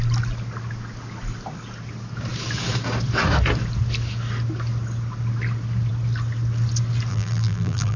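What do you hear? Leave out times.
Canoe paddle strokes in lake water, with water trickling and dripping off the wooden blade.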